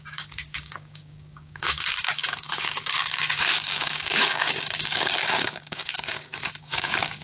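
Foil wrapper of a Pokémon trading-card booster pack being torn open and crinkled by hand: a few light crackles, then about two seconds in a dense run of crinkling and tearing that lasts about four seconds before easing to scattered crackles.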